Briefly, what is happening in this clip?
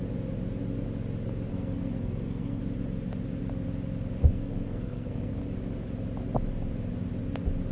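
Steady low hum of pond water heard through a submerged camera, with four short knocks spread through it.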